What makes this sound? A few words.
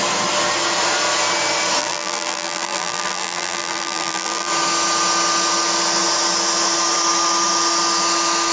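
router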